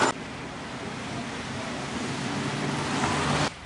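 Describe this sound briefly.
A few sharp metal clinks.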